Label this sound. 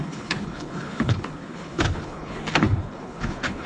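footsteps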